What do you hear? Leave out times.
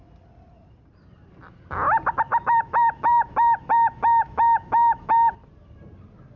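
Silver-morph zebra dove (perkutut) calling.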